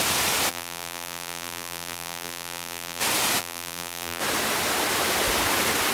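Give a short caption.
Steady rushing water noise at an even level.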